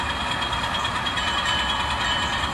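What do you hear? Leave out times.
N scale model freight train moving along the track.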